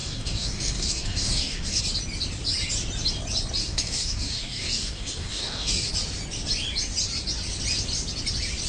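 Many small birds chirping continuously, a dense chatter of short high calls.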